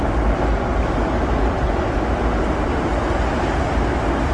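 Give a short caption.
Steady low rumble of a large car ferry passing under way, mixed with wind buffeting the microphone.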